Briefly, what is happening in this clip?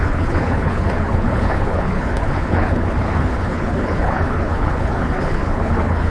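Steady low hum and hiss of background noise, with a few faint clicks.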